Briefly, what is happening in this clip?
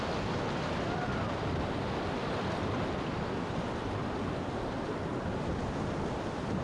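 Rushing whitewater of a river rapid around a drift boat: a steady, dense rush of water.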